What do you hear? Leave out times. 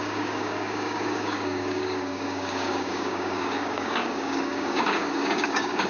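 Komatsu PC220 hydraulic excavator's diesel engine running steadily while it digs.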